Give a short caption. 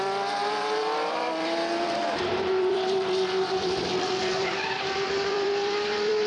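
Historic Formula One cars, among them a Lotus with a Cosworth DFV V8, running at racing speed. Several cars are heard at once, their engine notes rising through the gears and falling away again and again, overlapping.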